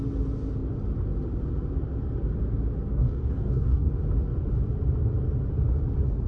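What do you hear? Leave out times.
Steady low rumble of a car being driven: tyre, road and engine noise.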